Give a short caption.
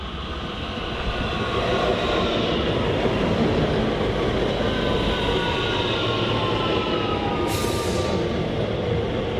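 A Bombardier Talent 2 (class 442) electric multiple unit running into the station and past close by.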